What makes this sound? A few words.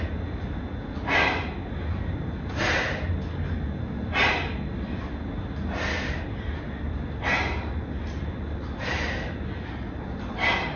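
breathing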